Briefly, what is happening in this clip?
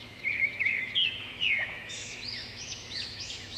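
Birds chirping and twittering in clustered bursts over a faint steady hum.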